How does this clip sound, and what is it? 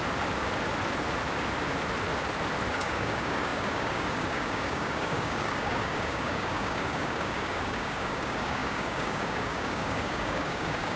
Moderate tropical rain pouring on a house garden. Recorded in Reunion Island on January 2022.
Recorded with : Zoom H1 stereo mic (1st gen)